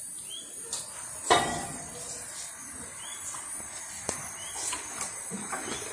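Steady high insect buzz with short rising bird chirps scattered through it. A sharp knock sounds about a second in, with a few lighter clicks later.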